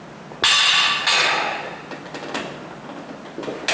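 A barbell loaded with weight plates set down on the gym floor, landing with two loud metallic clanks in quick succession about half a second apart, each ringing out, then a few lighter knocks as it settles.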